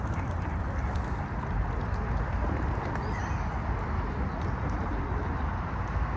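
Steady outdoor park ambience: a constant low rumble and hiss, with scattered faint clicks and a brief, faint bird chirp a little over two and a half seconds in.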